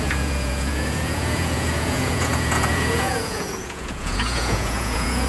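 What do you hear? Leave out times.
Wheel loader's diesel engine running under load, its pitch rising and falling repeatedly as it digs into a soil pile and raises the bucket.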